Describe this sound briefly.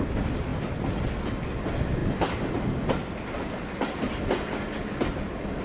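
Railway carriage wheels clattering over rail joints and pointwork, heard from a carriage window of a moving train, with many sharp clicks over a steady rumble.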